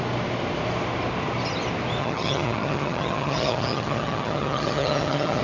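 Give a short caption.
Sydney Trains Waratah electric train A15 pulling away: its traction motors whine and rise in pitch as it gathers speed. Its wheels click over rail joints.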